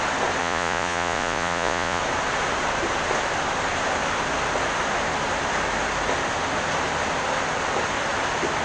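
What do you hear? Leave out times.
Steady, even rushing background noise with a few faint ticks.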